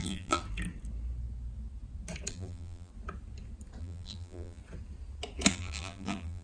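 Water poured from a plastic bottle into a clear plastic cup, then trickled into a small plastic cup, with a few light clicks and knocks, the sharpest a little after five seconds in.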